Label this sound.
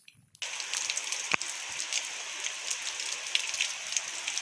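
rain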